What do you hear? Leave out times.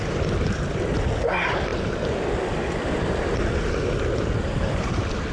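Wind buffeting the microphone over ocean swell washing against a rock ledge.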